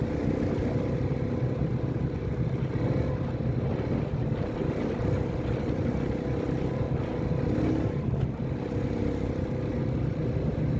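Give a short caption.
ATV engine running steadily under way at an even speed, its hum holding the same pitch throughout.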